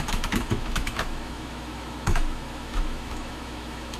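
Typing on a computer keyboard: a quick run of keystrokes, then a single louder key strike a little past two seconds in and another lighter one near the end.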